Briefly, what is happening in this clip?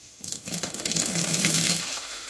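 Tap water running into a metal pot of rice as the rice is rinsed before cooking.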